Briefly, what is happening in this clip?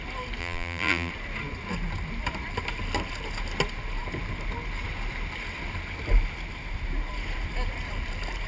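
Steady rush of a shallow river's current around plastic whitewater kayaks, with a few short sharp knocks and paddle splashes.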